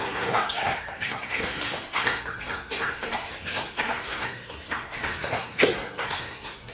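Husky lapping water from a stainless steel bowl: quick repeated wet laps, about three a second, faint.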